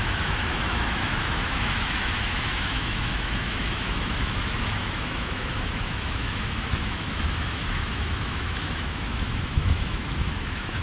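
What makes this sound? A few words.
traffic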